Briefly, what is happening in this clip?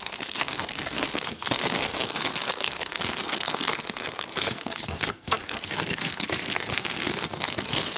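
Plastic packaging crinkling and crackling as it is handled and opened close to the microphone.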